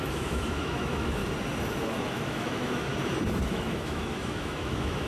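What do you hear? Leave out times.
New York City subway train running through the station: a steady, dense low rumble of wheels and motors.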